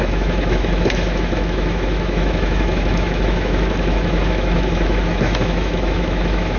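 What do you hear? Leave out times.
Massey Ferguson 3070 tractor engine running steadily at a constant speed.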